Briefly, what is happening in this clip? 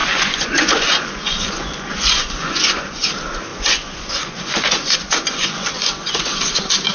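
Thin jungle bamboo canes and their leaves rustling, with scattered sharp snaps and cracks as the canes are cut and pulled loose.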